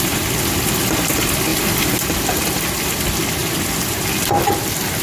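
Spiced masala frying in oil in a pot, a steady sizzle, with two quick clinks about four and a half seconds in.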